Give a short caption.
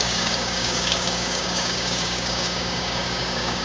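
Grinding coolant pouring steadily from a jug over a tube magnet and splashing into the separator tank below, over a steady low machine hum.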